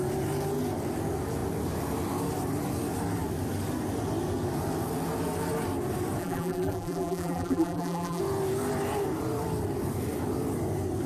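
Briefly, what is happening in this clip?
A field of 305 winged sprint cars racing on a dirt oval, their 305-cubic-inch V8 engines running loud and steady together, several pitches shifting up and down at once.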